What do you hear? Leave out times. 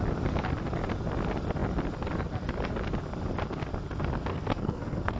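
Motorcycle riding along a road, its engine running under heavy wind buffeting on the microphone.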